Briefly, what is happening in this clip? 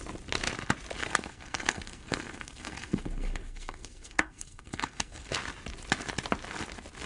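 Hands crushing and crumbling blocks of gym chalk into loose powder: irregular dry crunches and crackles over a soft powdery rubbing.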